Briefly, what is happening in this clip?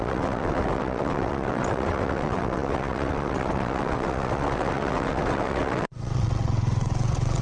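Motorcycle riding along a rough dirt road: engine and road noise mixed with wind on the microphone.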